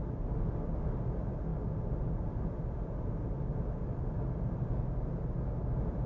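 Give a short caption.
Steady low rumble of tyre and road noise from a car driving at highway speed, heard from inside the cabin.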